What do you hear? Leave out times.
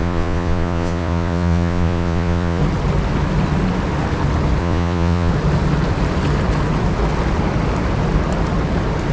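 A steady low mechanical hum, like an engine's, over a constant rushing noise.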